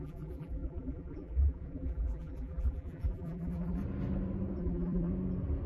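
Damp cotton swab rubbing and scratching across paper as it is brushed back and forth, over a steady low rumble. A low steady hum comes in about midway and stops just before the end.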